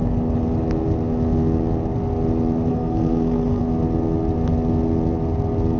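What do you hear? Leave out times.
Airbus A321's two jet engines heard from inside the cabin while the airliner taxis.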